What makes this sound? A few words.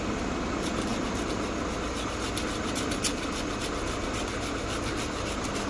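truck engine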